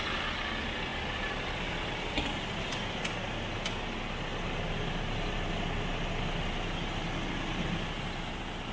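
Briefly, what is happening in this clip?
Scania R440's 12.7-litre straight-six diesel idling steadily.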